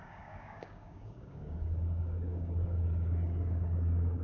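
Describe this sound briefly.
A car travelling at highway speed, heard from inside the cabin: steady road and engine rumble.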